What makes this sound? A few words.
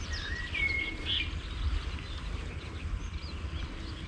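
birds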